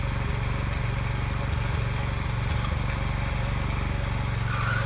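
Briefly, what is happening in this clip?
Small petrol engine of a Hulk 1 motor-cultivator running steadily under load while it pulls a plough through the soil.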